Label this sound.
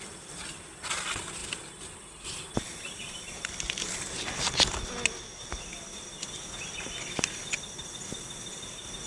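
bees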